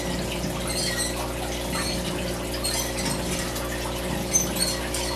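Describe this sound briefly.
Degus and gerbils scratching and rustling about in their tank bedding, with irregular small clicks and scattered short high chirps, over a steady low hum.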